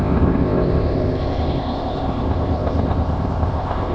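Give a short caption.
Road traffic.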